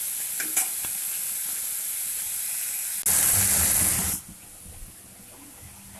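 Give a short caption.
Ginger-garlic paste sizzling in hot oil in a frying pan, with a few light spatula clicks.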